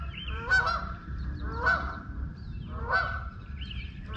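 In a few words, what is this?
goose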